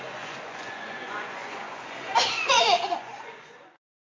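A toddler's short, high-pitched laugh about two and a half seconds in, over steady background noise. The sound fades out near the end.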